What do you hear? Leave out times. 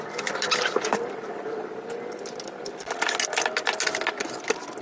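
Small plastic construction-kit parts clicking, rattling and squeaking as they are handled and pressed together. The clicks are irregular and mixed with short squeaks.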